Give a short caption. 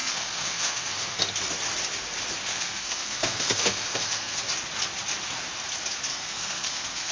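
Steady hiss, with a few light clicks of small carburetor parts being handled as a cover is fitted onto a Honda XR500 carburetor.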